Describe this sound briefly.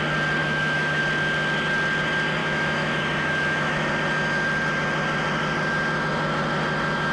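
Zvezda radial marine diesel running steadily in a boat's engine room.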